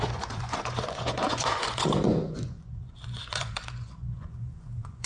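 Crinkling and crackling of a crankbait's packaging being opened by hand. The crackling is dense for about the first two seconds, then thins to a few scattered clicks, with one sharp click near the end.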